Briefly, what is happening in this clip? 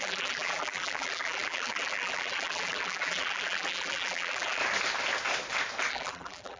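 Audience applauding.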